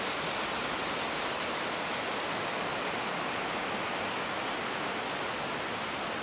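Mountain creek cascading down over rocks: a steady, even rushing of water.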